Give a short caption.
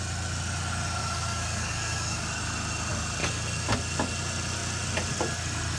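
1993 Ford Mustang's 2.3-litre four-cylinder engine idling steadily. A few sharp clicks.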